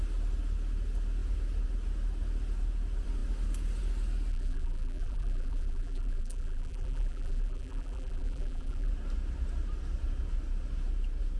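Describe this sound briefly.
Steady low rumble of an Isuzu Traviz small truck driving, heard from inside the cab.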